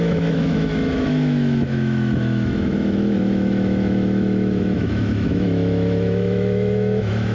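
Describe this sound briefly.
Race motorcycle engine under hard throttle, its pitch climbing through the revs and dropping back at each upshift.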